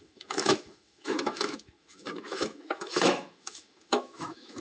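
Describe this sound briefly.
Handling of a metal biscuit tin and its packaging.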